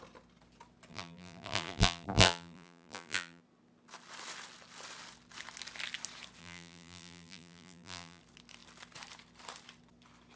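Plastic shrink-wrap on a plastic noodle cup crinkling and tearing as it is peeled off by hand, in a long crackly stretch through the second half. Before it, about two seconds in, comes a quick run of sharp plastic clicks and knocks, the loudest sounds here.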